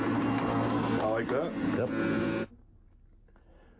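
Electric juicer running as vegetables are pushed down its feed chute. It is switched off about two-thirds of the way in, and its steady hum cuts off suddenly.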